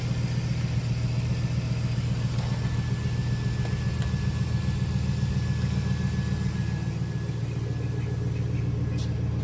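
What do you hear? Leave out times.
2006 Chevrolet Silverado's freshly installed 5.3-litre V8 idling steadily.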